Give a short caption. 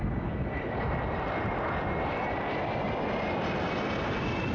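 Delta Air Lines Airbus A330-300 twin-engine jet airliner flying over on its landing approach.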